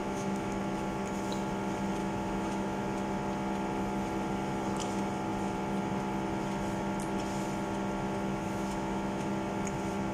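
A steady electrical hum made of several fixed tones, with a few faint soft clicks of chewing.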